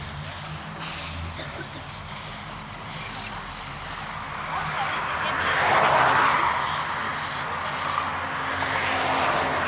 Roma Nte., Ciudad de México, D.F., Mexico - D.F. Street Sweepers
Recorded with a pair of DPA4060s and a Marantz PMD661
April 2016